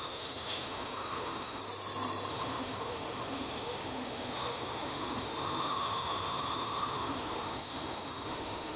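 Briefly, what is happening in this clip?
Dental suction hissing steadily as it draws air from the patient's mouth.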